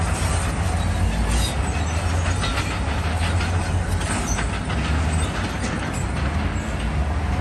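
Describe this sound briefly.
Crawler bulldozer's diesel engine running and working, its rumble swelling and easing with load, with the clank of its steel tracks.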